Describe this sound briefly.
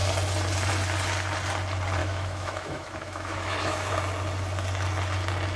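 Black slotted spatula stirring and scraping through cooked plov (rice with carrot and beef) in a deep nonstick pan, in uneven waves of rustling strokes.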